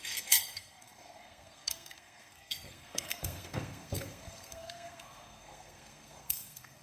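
Cutlery and plates clinking against each other and a glass tabletop, loudest in a quick cluster about half a second in, with a few dull knocks a little after halfway.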